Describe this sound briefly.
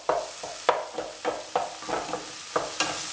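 Tomatoes and onions sizzling in oil in a frying pan while a spatula stirs and crushes them, with irregular scrapes and taps of the spatula against the pan.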